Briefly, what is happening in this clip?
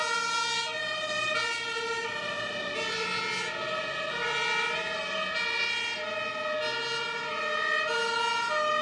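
German police water cannon trucks (Rosenbauer WaWe 10000) passing with their two-tone sirens sounding, a steady alternation of a high and a low note, over the rumble of the truck engines and tyres.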